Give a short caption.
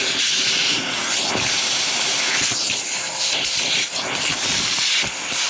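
Vacuum cleaner with a crevice tool sucking up a pile of dirt and grit from cardboard: steady rushing suction, full of rattling clicks as grit and small debris are pulled up the hose.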